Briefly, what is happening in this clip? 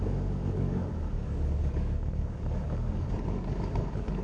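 Cessna 172 Skyhawk's piston engine and propeller running at low taxi power, a steady drone heard inside the cockpit.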